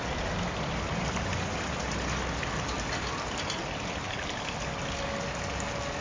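Steady outdoor background noise: a low rumble with faint, scattered ticks.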